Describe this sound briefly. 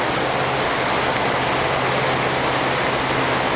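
1976 Silverline motorboat underway: a steady rush of water and wind with the engine humming faintly beneath.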